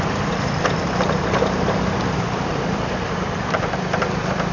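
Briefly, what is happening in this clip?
Motorcycle engine running at a steady pitch while riding.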